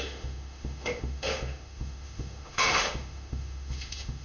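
Metal utensils clinking against an aluminium pressure cooker: a few light taps, then one louder clank nearly three seconds in, over a low steady hum.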